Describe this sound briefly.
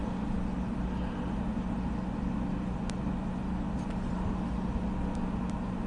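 A steady machine hum with a constant low drone and a fainter higher whine.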